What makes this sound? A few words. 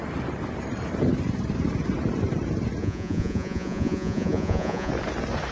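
helicopter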